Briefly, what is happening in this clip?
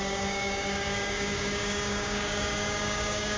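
In-car sound of a Gen3 Spec Racer Ford's engine pulling hard out of a corner.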